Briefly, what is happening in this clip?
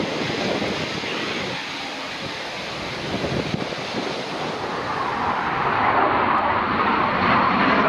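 Eurofighter Typhoon jet noise, loud throughout.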